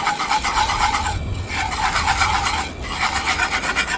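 Wire whisk beating chocolate cake batter fast against the bottom of a stainless steel pan, a rapid run of scraping strokes. It pauses briefly about one and a half and three seconds in.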